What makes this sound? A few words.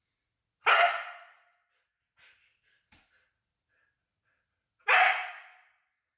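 dog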